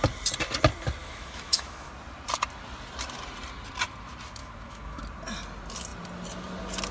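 Foam takeout container being handled while eating: a scatter of sharp clicks and light scrapes, several close together in the first second, then sparser.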